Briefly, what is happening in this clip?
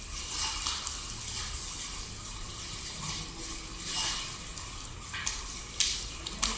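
Ritual fire in a brick homa fire altar crackling and hissing, with scattered sharp crackles and pops over a soft hiss.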